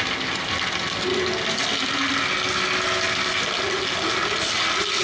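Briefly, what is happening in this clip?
Hot oil sizzling in a pan as paneer cubes are dropped in one by one.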